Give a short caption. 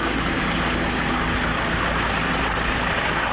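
A car engine running, with a steady rushing noise over it.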